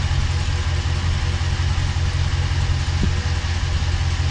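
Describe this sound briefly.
A small fishing boat's motor running steadily at an even speed, with a deep low hum and no change in pitch.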